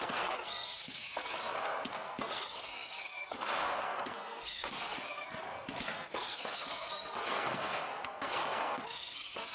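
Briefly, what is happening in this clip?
Fireworks display going off in a rapid, continuous barrage of bangs and crackling.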